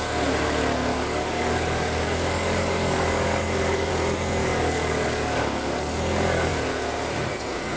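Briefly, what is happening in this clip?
ATV engine running at trail-riding speed, its pitch shifting with the throttle.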